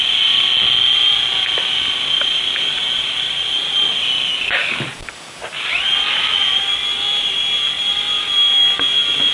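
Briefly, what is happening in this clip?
Mini remote-control helicopter's small electric motor and rotors in flight, a steady high-pitched whine.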